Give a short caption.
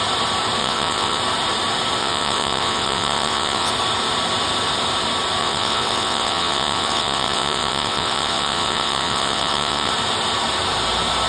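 Airliner turbofan engine being dry-motored by its starter, turning without fuel or ignition: a steady rushing noise with faint whining tones.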